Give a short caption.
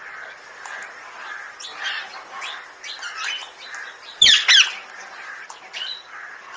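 Rose-ringed parakeets squawking.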